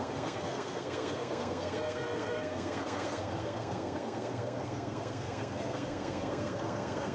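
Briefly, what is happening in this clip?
Small rail vehicle running steadily along a track, with a continuous rumble and clatter of wheels on the rails.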